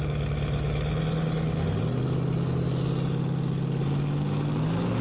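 Loud truck engines idling at the drag strip, their note shifting about one and a half seconds in, with one engine's pitch slowly rising near the end.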